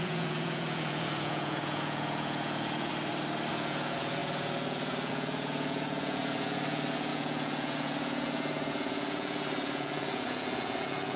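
Farm-stock pulling tractor's engine running hard at a steady pitch under full load as it drags a weight-transfer sled down the track.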